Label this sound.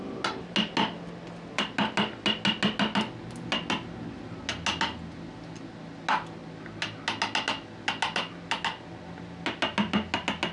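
chisel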